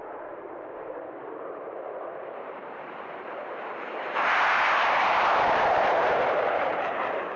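Saab JAS 39 Gripen fighter's single Volvo RM12 turbofan at takeoff power as the jet rolls down the runway and lifts off. It is a steady rushing noise that grows slowly louder, then jumps abruptly louder and brighter about four seconds in as the jet passes close.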